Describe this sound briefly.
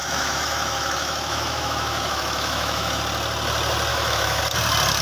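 Fiat 480 tractor's three-cylinder diesel engine running steadily under load, pulling a spring-tine cultivator through the soil.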